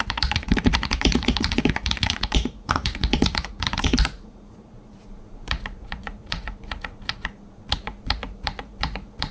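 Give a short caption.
Keystrokes on a KBD67 Lite R3 mechanical keyboard with Akko CS Rose Red linear switches. It opens with fast two-handed typing on the Krytox 205g0-lubed switches.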